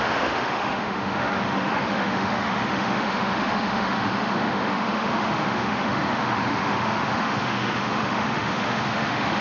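Steady city street traffic noise, with a low engine hum running underneath.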